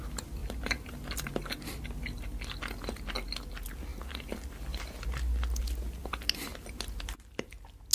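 Close-miked chewing of a piece of strawberry cream roll cake, with a bite at the start and many small wet mouth clicks. The chewing quiets down about seven seconds in, leaving a few faint mouth clicks.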